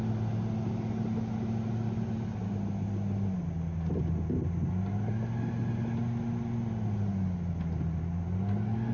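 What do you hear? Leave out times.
Crawler bulldozer's diesel engine running as it drags logs on its winch cable.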